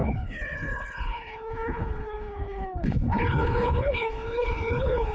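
A young child whining in two long drawn-out cries, the first slowly falling in pitch, the second held steady with small wavers: a tired, cranky toddler.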